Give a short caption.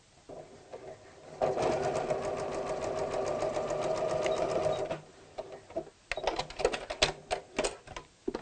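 Janome Memory Craft computerised sewing machine stitching a seam at steady speed in two runs.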